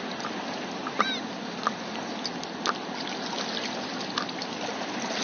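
Water lapping gently around a paddleboard on calm sea, with a few small drips and splashes. About a second in there is one brief squawk-like call.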